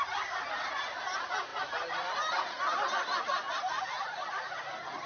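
Sustained laughter, steady and dense throughout.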